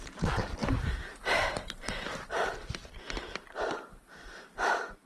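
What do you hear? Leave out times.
A person breathing hard.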